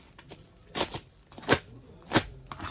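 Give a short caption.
Bubble-wrap packaging on a parcel crinkling and rustling as it is handled and cut open with a shard of glass.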